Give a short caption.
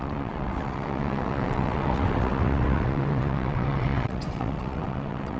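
City traffic noise: a steady rush of passing vehicles with a low engine hum.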